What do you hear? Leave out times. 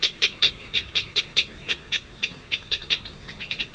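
Purple heron chicks bill-clicking and calling.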